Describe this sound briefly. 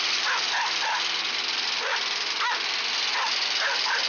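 Walk-behind gas lawn mower engine running steadily, with a chocolate Labrador retriever barking at it over and over in short, quick barks.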